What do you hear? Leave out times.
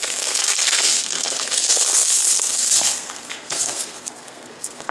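Hands sprinkling a spice rub onto a slab of cured pork belly and pressing it in, on a sheet of paper.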